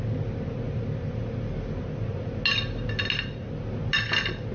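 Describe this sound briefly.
Metal cutlery clinking against a ceramic bowl and plate while food is served and eaten.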